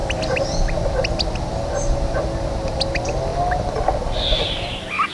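European goldfinch at the nest: faint, short, high chirps scattered irregularly over a low steady hum, with a softer, rougher burst of high calls about four and a half seconds in.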